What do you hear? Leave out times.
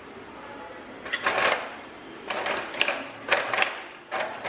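Metal kitchen utensils clattering and clinking against each other and a bamboo drawer organizer as they are rummaged and lifted out by hand, in five or six short rattles.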